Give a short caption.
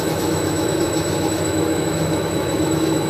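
Large wood lathe running steadily with a black walnut platter spinning on it while its bottom is hand-sanded, a constant machine hum with a thin high whine over it.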